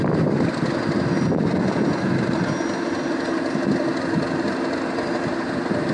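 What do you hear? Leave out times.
Class 97/3 locomotive 97302, a rebuilt Class 37 with an English Electric V12 diesel, idling with a few short knocks.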